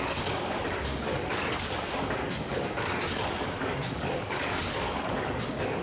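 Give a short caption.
Steam mill engine running.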